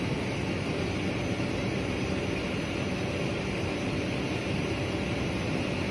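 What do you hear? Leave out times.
Six-colour rotogravure printing machine running: a steady, even mechanical hum with a hiss on top, unchanging throughout.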